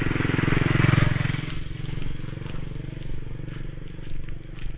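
A small step-through motorcycle passes close by on a gravel track, its engine loudest about a second in and then fading away. Footsteps crunch on gravel in a steady walking rhythm.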